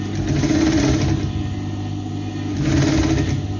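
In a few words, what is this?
sewing machine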